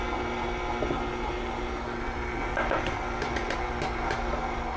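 Electric stand mixer running steadily as it mixes cookie dough while flour is poured in. Two sharp clicks come a little before the middle, followed by a few lighter ticks.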